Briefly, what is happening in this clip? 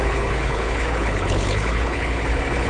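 Farm vehicle's diesel engine running steadily, a continuous low hum with only small shifts in pitch.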